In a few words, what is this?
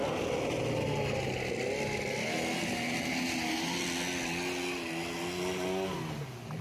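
outboard motor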